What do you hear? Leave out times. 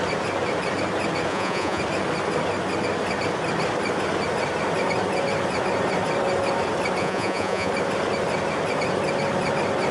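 Ore-grinding ball mill running: a loud, steady, dense grinding noise with a fast, even clatter repeating in the upper register.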